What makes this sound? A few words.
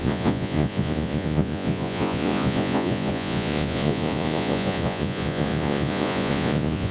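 train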